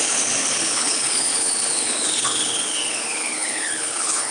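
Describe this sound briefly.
Film capacitor winding machine spinning.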